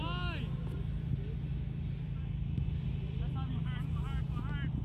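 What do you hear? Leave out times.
Players and spectators shouting calls across a soccer field, over a steady low rumble.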